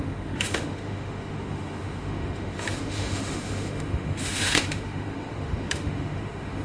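Hands fitting a circuit board into an opened Epson EB-W01 projector's plastic chassis and handling the parts. A few short clicks and rustles, the loudest about four and a half seconds in, over a steady low hum.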